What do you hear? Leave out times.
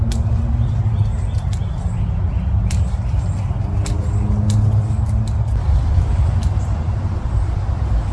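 Scissors snipping potato stems now and then, with leaves rustling, over a steady low rumble.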